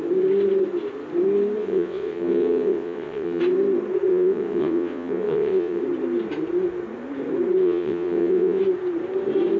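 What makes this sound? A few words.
pigeon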